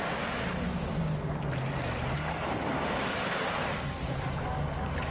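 Small waves breaking and washing up a sandy shore, each wave a swell of surf about every three seconds.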